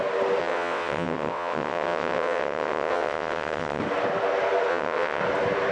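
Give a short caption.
RAF C-130 Hercules turboprop engine running on the ground for an engine test run.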